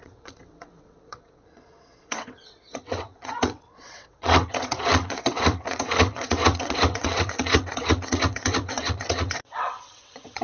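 Hand-operated vegetable chopper chopping onion: a few light clicks as it is fitted together, then a fast run of clicking and plastic clattering with a regular low thud beneath, for about five seconds, stopping abruptly near nine and a half seconds in.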